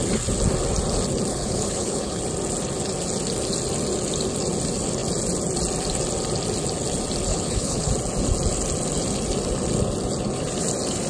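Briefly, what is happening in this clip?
Breaded burbot fillets sizzling in hot oil in a cast iron skillet, a steady frying hiss. Wind buffets the microphone with an uneven low rumble that comes and goes.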